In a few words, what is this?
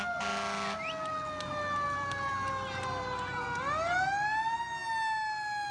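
fire truck siren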